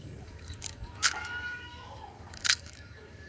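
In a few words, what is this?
puri shell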